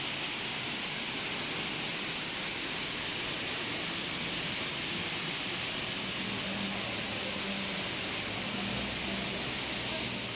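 Steady, loud hiss of factory machinery filling a large processing hall. A low machine hum joins about six and a half seconds in.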